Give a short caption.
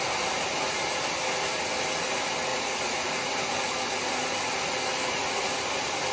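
Band sawmill running and cutting lengthwise through a large squared log: a steady hiss of the blade in the wood over the machine's hum.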